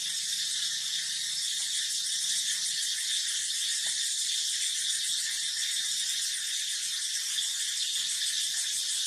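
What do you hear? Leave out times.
Steady high-pitched insect chorus, with a few faint light clicks.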